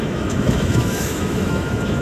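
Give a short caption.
Road noise heard from inside a moving car.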